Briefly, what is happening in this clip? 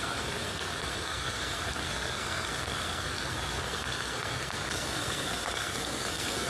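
Potato snack pieces deep-frying in a pan of hot oil.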